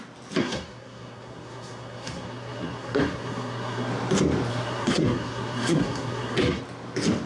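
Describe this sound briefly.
Chef's knife chopping a jalapeño pepper on a plastic cutting board.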